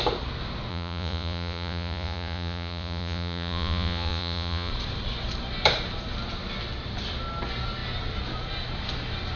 Minsheng Rd., Liuqiu Township - In the street
In the street, In front of the convenience store